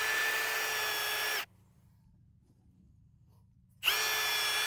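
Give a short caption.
Power drill spinning a 7/8-inch auger bit down into field soil, with a steady motor whine. A short burst comes first.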